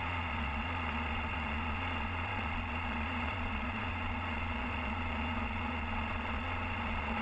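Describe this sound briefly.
Motorcycle engine running steadily at a constant cruising speed, mixed with steady wind and road noise, heard from a camera mounted on the bike.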